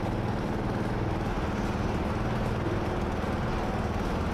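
Yamaha big scooters (a Majesty and a TMax) idling steadily, waiting to ride off a ferry's car deck, with the ship's own machinery noise beneath.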